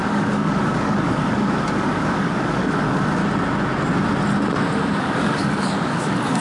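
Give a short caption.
Steady engine and road noise of a moving city route bus, with a low hum.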